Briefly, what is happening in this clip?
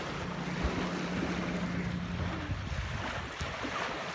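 Small lake waves lapping on a sandy shore, with wind buffeting the microphone.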